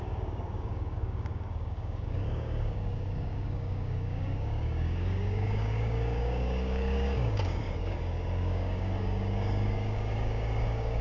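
Motorcycle engine pulling away from a junction. Its pitch rises as it accelerates and drops sharply at a gear change a little under seven and a half seconds in, then runs steadily, with wind noise on the microphone.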